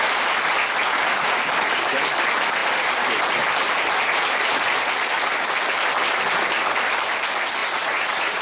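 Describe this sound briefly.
Audience applauding steadily, many hands clapping in a dense, even wash of sound.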